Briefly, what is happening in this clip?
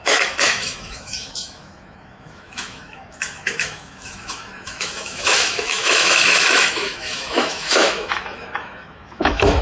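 Scattered clicks, taps and knocks of trading cards and card boxes being handled and set down on a table.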